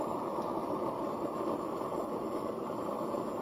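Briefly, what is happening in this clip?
Propane forge burner running steadily: a continuous, even rush of burning gas that does not change.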